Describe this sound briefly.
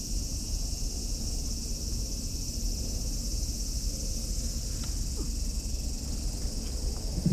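Steady high-pitched drone of an insect chorus over a low rumble of wind on the microphone.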